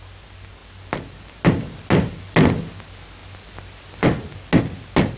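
Hammer knocking a nail in to fix a paper sheet to a wall. There are two runs of blows about half a second apart, with a short pause between runs: four blows near the start (the first one light), then four more a little past the middle.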